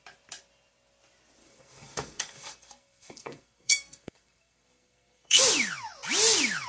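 Electric motor and folding propeller of an F5D pylon racer model run up in short throttle blips. After a few light handling clicks, a whine starts suddenly about five and a half seconds in. It falls away, rises and falls once more, and starts rising again near the end.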